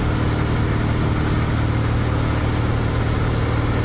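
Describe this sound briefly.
Cessna 172's piston engine and propeller droning steadily in flight, heard inside the cabin, with a hiss over the low engine hum.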